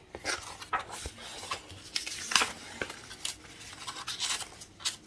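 Pages of a paperback colouring book being turned and handled: faint paper rustling with scattered soft taps, the sharpest rustle a little under two and a half seconds in.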